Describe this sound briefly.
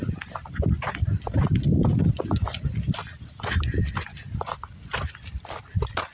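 Footsteps on a dirt trail.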